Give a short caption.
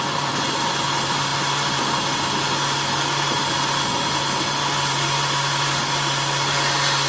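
Oster 6812-001 Core 16-speed blender running steadily.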